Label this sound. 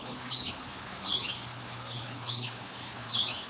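bird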